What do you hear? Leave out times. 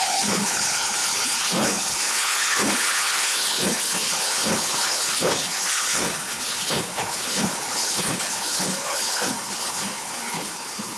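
GWR small prairie tank engine 5542 blowing steam.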